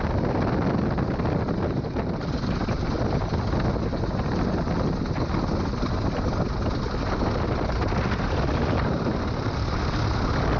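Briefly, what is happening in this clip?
Corben Baby Ace light plane's engine and propeller running steadily while it taxis on grass, loud throughout, with wind noise buffeting the microphone.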